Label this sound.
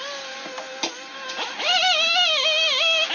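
chainsaw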